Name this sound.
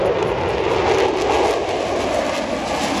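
jet aircraft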